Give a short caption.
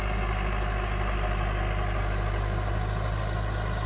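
Heavy diesel engine of earthmoving machinery running steadily, broken by two abrupt cuts.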